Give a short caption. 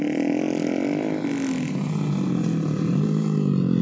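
Small homemade trail motorbike engines straining as the bikes carry sacks of rice grain across a stubble field, the revs repeatedly rising and falling.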